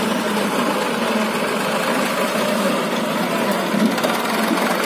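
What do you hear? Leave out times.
Diesel engines of farm tractors and a backhoe loader running steadily.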